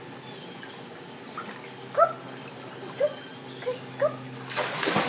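A dog whimpering in short, high, rising cries, four or five times, then a splash of water near the end as it goes into the pool.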